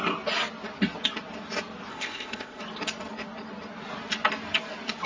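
Close-up eating sounds: chopsticks clicking and scraping against a bowl as rice and vegetables are pushed into the mouth, then chewing, in many small irregular clicks. A faint steady hum runs underneath.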